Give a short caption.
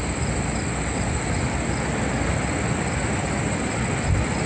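Steady high-pitched chorus of insects chirping, with a couple of faint low thuds.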